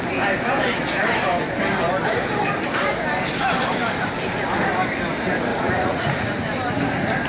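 A galloping horse's hoofbeats on soft arena dirt, scattered through a steady murmur of people talking.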